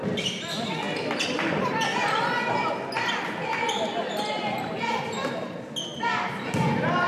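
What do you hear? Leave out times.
Basketball bouncing on a hardwood gym floor during a game, with spectators' voices and shouts, echoing in the large hall.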